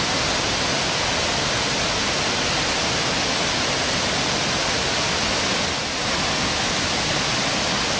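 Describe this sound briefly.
Large garden fountain at the Villa d'Este: a broad cascade of water falling into its basin, making a steady, even rush of splashing water.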